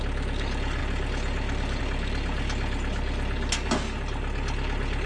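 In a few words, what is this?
chainsaw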